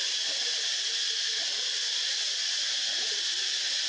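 Steady high-pitched hiss at an even level, with faint wavering sounds underneath it.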